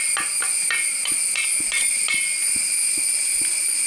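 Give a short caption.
Wooden spatula knocking and clacking against a brass uruli as shallots are stirred in hot coconut oil.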